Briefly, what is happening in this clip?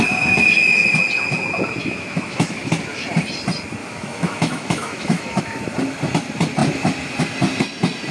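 PKP Intercity Stadler FLIRT electric multiple unit passing close along the platform.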